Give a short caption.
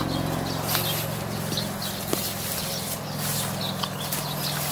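Footsteps swishing through tall grass, a run of soft irregular steps and rustles over a steady low hum.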